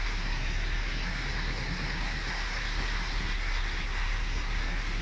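An off-road 4x4's engine running steadily at low revs under an even rushing hiss.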